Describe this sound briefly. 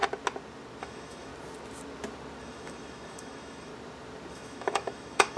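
Light, scattered clicks and taps of a bone folder against paper on a grooved scoring board while an envelope flap is scored.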